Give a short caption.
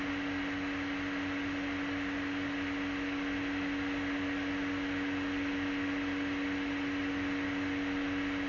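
Steady electrical hum and hiss of a recording made in front of a computer, with a constant low tone throughout.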